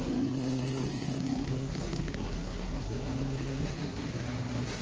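An engine or motor running steadily and loudly at a constant pitch.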